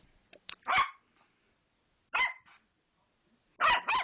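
A dog barking three times, short single barks about a second and a half apart.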